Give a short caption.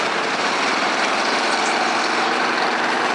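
Lifted 2½-ton Chevy mud truck churning through a water-filled mud pit: its engine runs loud and steady, its pitch rising and falling with the throttle, over the wash and splash of muddy water thrown by the tires.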